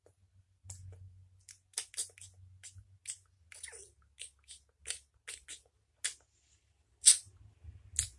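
Irregular sharp clicks and taps, roughly two a second, from hands working something close to the microphone, over a steady low hum. One click near the end is louder than the rest.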